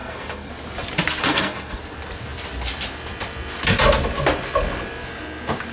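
Drained cauliflower florets being tipped from a colander into a cooking pot in a kitchen sink: scattered knocks and scraping, with the loudest clatter about four seconds in.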